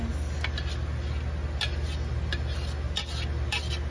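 Long metal spoon knocking and scraping against a mixing bowl and the rim of a stainless steel pan as sautéed mushrooms are tipped into cream sauce: about five sharp clicks, over a steady low hum.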